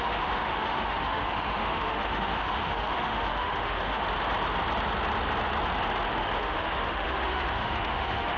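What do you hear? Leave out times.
Several vintage tractor engines, among them a Fordson and a Massey Ferguson 135, running at low revs as the tractors drive slowly past one after another.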